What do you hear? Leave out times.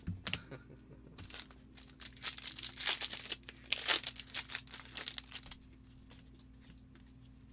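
Trading cards and plastic card holders being handled with nitrile-gloved hands.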